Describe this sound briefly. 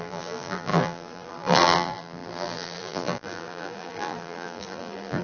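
Wooden shelf boards knocking and scraping against a kitchen cabinet as they are slid in and seated on their supports.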